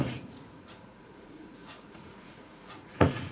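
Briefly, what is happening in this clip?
Hultafors carpenter's hatchet slicing through a cherry tomato.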